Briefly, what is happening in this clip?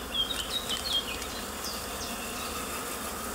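Honeybees buzzing faintly and steadily around an opened hive.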